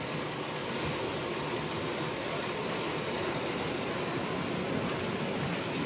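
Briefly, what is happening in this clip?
Woodworking machinery on a veneer peeling line running steadily, a log debarking and rounding machine's spiral rollers turning and grinding a log, and a spindleless veneer peeling lathe with clipper. The result is a loud, even rumbling clatter.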